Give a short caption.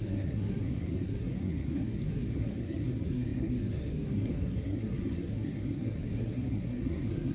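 Steady cabin noise inside an Airbus A320-family airliner in flight: a constant low rumble of the engines and the air rushing past the fuselage.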